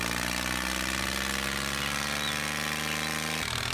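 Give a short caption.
Tractor engine sound starting and running under load.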